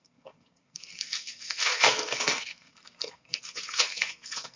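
Upper Deck SP Authentic hockey card pack wrapper crinkling as it is torn open by hand, starting about a second in and loudest about two seconds in, followed by more crackling as the cards are pulled out.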